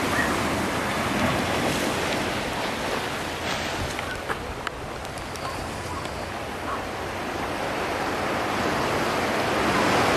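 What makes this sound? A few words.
dog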